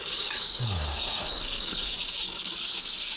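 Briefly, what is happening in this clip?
Handheld wine aerator hissing steadily as red wine is poured through it under pressure, drawing in air to aerate the wine as it runs into a decanter.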